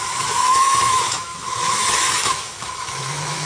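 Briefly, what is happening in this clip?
Small electric motor of a toy train locomotive whirring with a steady high whine that swells and dips, the motor straining as the locomotive butts against a cat lying across the track. A few sharp clicks break in here and there.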